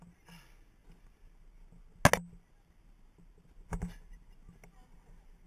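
Knocks during an abseil down a building wall, on rope and harness: one sharp knock about one and a half seconds in and a softer one about three and a half seconds in, over a quiet background.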